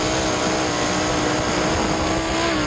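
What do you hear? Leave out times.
Onboard sound of a winged 410 sprint car's V8 engine running at racing speed on a dirt oval.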